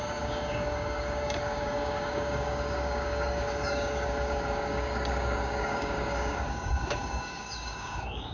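Hydraulic pump of an AL-KO HY4 motorhome levelling-jack system running with a steady hum as the jacks lift the vehicle for weighing, cutting off about seven and a half seconds in as the lift finishes.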